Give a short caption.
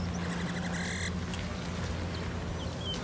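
Caged songbird singing.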